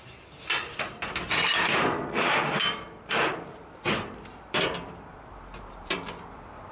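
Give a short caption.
Steel plates clanking and scraping as they are lifted and stood into place against each other.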